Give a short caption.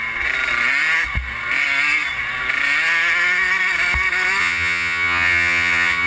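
Kawasaki KX100 two-stroke motocross bike engine, heard from the rider's helmet, revving as it rides along.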